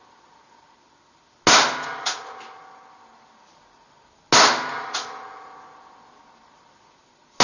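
Three shots from an ALFA 461 4 mm Flobert revolver, about three seconds apart. Each sharp crack leaves a metallic ring that fades over about a second, with a fainter click about half a second after it.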